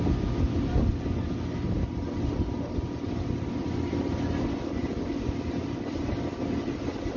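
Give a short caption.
Motorboat engine running steadily at cruising speed, a constant hum with the boat underway, and wind buffeting the microphone.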